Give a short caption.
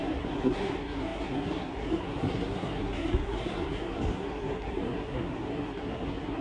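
New York City Subway N train running at speed: a steady low running noise of wheels on rail with irregular sharp clicks over the rail joints.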